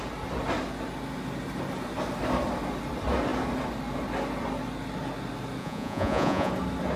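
Mini bored-pile drilling rig at work: its engine and hydraulics run steadily while the square drill rod turns in the stony ground. Louder grinding surges come every second or two.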